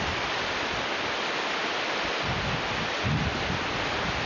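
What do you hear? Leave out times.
Rio Grande rapids rushing steadily below the hanging camera.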